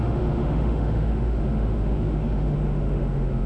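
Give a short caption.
Diamond DA40's four-cylinder Lycoming piston engine and propeller running steadily in the cabin.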